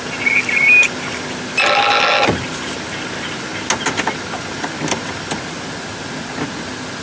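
Spinning reel's drag buzzing briefly as a hooked blue catfish pulls line, once about one and a half seconds in, then a few faint clicks from the reel and rod.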